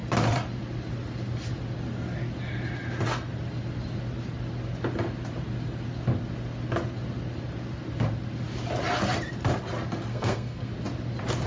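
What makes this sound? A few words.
metal clanks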